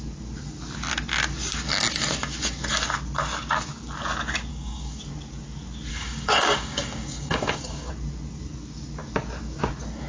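A small plastic makeup powder jar being picked up and handled, with scattered clicks and scrapes and one loud sharp clack about six and a half seconds in; a makeup brush then scratches briefly in the powder.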